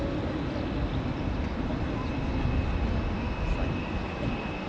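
Distant airliner jet engines, the Airbus A330-200's Pratt & Whitney PW4000 turbofans, running on the runway: a steady low rumble with a thin high whine above it.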